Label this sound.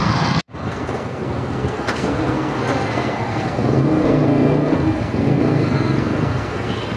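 traffic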